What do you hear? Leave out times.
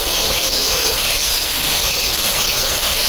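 Angle grinder with a wire wheel running against a welded steel horseshoe, scrubbing and polishing the metal: a steady, hissy scrub with a high whine that wavers.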